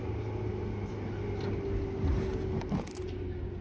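Tobu 10030 series electric train running, heard from inside the car: a steady rumbling hum with a steady tone above it, and a couple of sharp knocks about two and three seconds in.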